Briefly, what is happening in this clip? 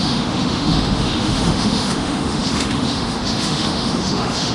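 River water sloshing and trickling around a carp sling as it is lowered into the shallows and opened to let a carp swim free, under a steady low rumble.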